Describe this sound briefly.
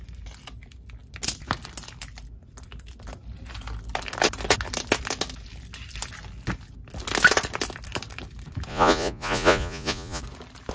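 Thick semifloam slime, slime with foam beads mixed in, being pressed, squeezed and kneaded by hand, giving dense crunching and crackling.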